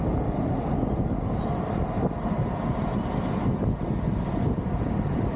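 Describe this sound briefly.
Steady rushing wind and road noise on the microphone of a moving bicycle, buffeting at the low end without a break.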